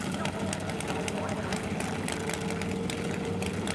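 Harley-based V-twin drag bike engine running loudly at a steady speed as the bike rolls up toward the starting line, with scattered sharp cracks over the engine note.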